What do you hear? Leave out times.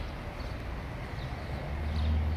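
City street ambience: a steady wash of traffic noise.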